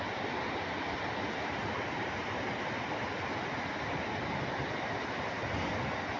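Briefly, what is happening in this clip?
Water pouring out through open dam gates and churning white in the basin below, a steady loud rushing roar with no change in level.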